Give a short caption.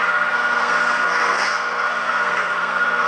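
Steady background hum and hiss with a thin high whine running through it, and a few faint soft ticks now and then.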